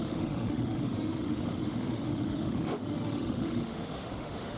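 Heavy rain beating on a car's roof and windshield together with tyre noise on the wet road, heard inside the moving car's cabin as a loud, steady rush.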